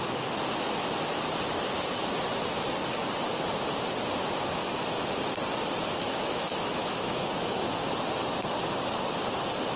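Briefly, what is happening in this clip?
Steady rushing noise of running water, even and unbroken, with a few brief sharp clicks scattered through it.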